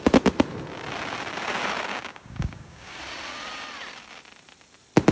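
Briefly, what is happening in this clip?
An aerial fireworks display.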